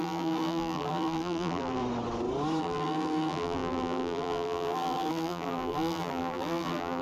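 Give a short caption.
Small dirt bike engine running under load on a trail, its pitch rising and falling over and over as the throttle opens and closes.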